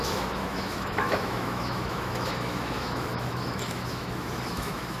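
Steady low machine hum, with a single light click about a second in.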